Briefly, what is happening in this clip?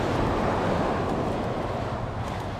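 Surf washing onto the beach in a steady rush, with wind buffeting the microphone.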